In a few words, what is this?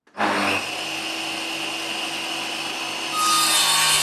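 power tool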